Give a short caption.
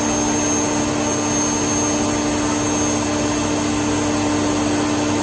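Emco CNC turning centre running with a steady machine hum made of several held tones and a faint high whine.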